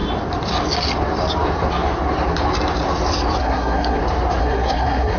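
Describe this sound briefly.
Low steady background rumble.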